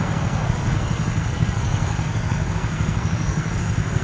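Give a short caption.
Motorcycle engine idling steadily with a fast, even low thrum while stopped at a red light.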